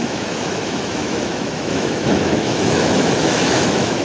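Ocean surf breaking and washing over shoreline rocks, swelling louder a little over one and a half seconds in as a wave crashes.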